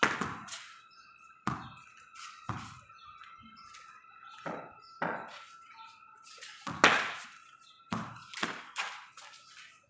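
A cricket ball being played with a bat on a concrete rooftop: about ten sharp knocks at uneven intervals, from ball on bat and ball bouncing on concrete and the parapet wall, the loudest about six and a half seconds in. A faint steady high tone runs underneath.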